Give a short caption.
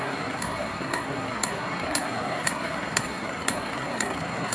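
Steady running of fire apparatus engines and pumps.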